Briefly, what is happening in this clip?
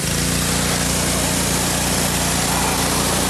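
Pressure washer running steadily, its wand spraying a jet of water with a hiss over a low machine hum. The sound jumps abruptly several times as the footage cuts.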